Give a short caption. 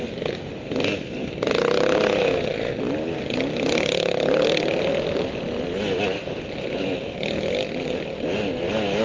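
Enduro dirt bike engine revving up and down constantly over rough terrain, with scattered knocks and clatter from the bike over rocks.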